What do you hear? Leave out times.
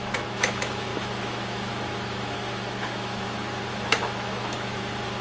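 Steady low hum of the MendelMax 3D printer's fans, left running with the printer idle after the print has finished.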